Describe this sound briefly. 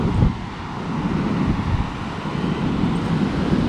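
Wind buffeting a GoPro's built-in microphone in an uneven low rumble, over a steady hiss of surf breaking on the beach.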